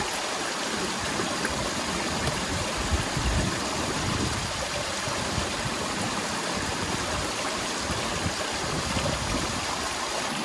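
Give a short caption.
Mountain stream running over rocks and spilling down a small cascade into a pool: a steady rush of water.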